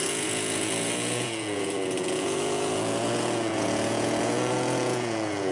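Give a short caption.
Small petrol engine of a lure-coursing machine.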